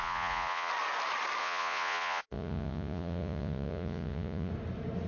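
Applause with some cheering after a spoken speech, cut off abruptly about two seconds in. A steady low outdoor rumble follows.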